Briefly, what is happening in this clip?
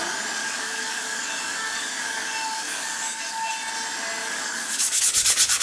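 Router table running, a 1/4-inch roundover bit rounding over the edges of a thin wooden paddle.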